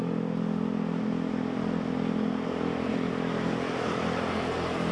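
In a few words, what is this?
road traffic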